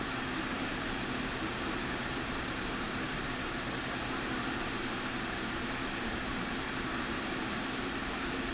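Steady whooshing hum of a fan motor running, unchanging throughout, with a faint low hum under it.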